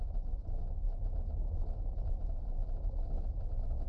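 Steady low rumble of a van's engine and tyres heard from inside the cab as it drives slowly along a rutted dirt track.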